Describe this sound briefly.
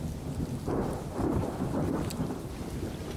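Thunderstorm.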